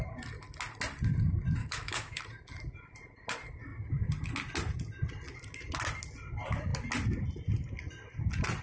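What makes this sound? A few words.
laptop keyboard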